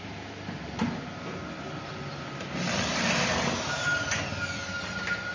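A sharp knock about half a second in, then a cordless drill runs for about a second at the steel gate and winds down with a falling whine.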